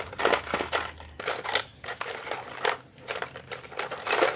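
Loose metal engine parts, such as bolts, washers and small gears, clinking and jangling irregularly as a hand rummages through them in a plastic basin.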